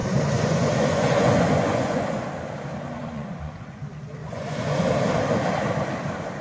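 Small Black Sea waves breaking and washing over a pebble beach, surging in twice and fading back in between.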